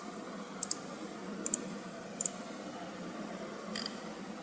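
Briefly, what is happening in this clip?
Computer mouse clicking.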